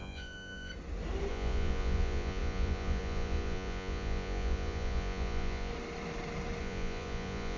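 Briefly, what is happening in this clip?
iBoto Aqua V710 robot vacuum running across a parquet floor: a steady hum from its suction fan and brushes over a low rumble, as it seeks its charging base.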